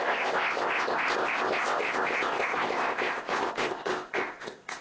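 A small audience applauding: many hands clapping together, thinning to a few scattered claps about four seconds in.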